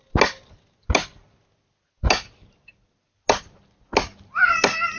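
A katari blade chopping a dry fallen tree branch: six sharp, separate cracks of the blade biting the dry wood, roughly a second apart and unevenly spaced.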